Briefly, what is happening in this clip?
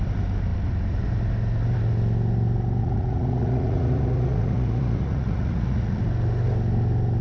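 Aprilia RSV R sportbike's engine running at steady cruising revs, heard from onboard the bike.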